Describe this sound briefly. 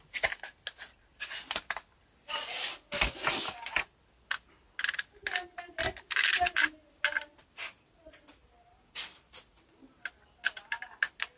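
Hard plastic LEGO Technic parts clicking and clattering in the hands, with irregular sharp snaps as a grey battery box is handled and pressed into the model's frame.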